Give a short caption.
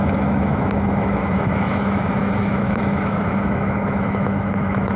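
Komatsu D65 PX bulldozer's diesel engine running steadily under load while it pushes earth, a constant engine hum, with gusts of wind buffeting the microphone now and then.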